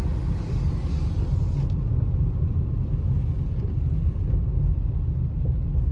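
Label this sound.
car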